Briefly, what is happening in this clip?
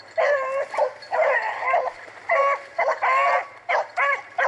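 Rabbit-hunting hounds baying in a near-continuous run of yelps and longer drawn-out bawls, several voices overlapping: the hounds giving tongue as they run a swamp rabbit's trail.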